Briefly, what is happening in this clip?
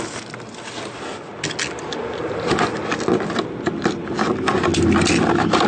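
Hands unsealing and opening a cardboard trading-card box, with irregular crinkling, tearing and scraping of the wrapper, seal and cardboard.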